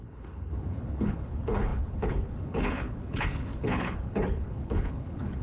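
Footsteps on metal stairs, about two steps a second, over a steady low outdoor rumble, with a single click just before them.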